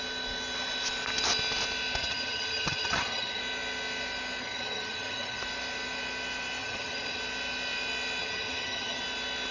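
Dell OptiPlex GX1 running with its Maxtor IDE hard drive spun up: a faint steady hum and whine with several fixed tones. A short run of clicks comes about one to three seconds in, fitting the drive's heads seeking.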